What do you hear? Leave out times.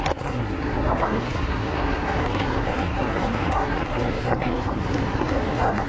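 Waterfall's water rushing in a steady, even roar.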